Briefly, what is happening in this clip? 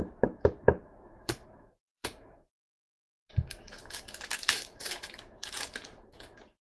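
A few sharp taps as a card in a plastic toploader and stacks of cards are handled and set down on a table.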